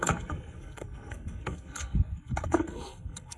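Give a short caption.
Irregular sharp metallic clicks and knocks, some in quick pairs.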